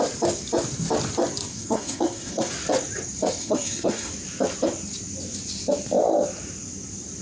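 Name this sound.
chicken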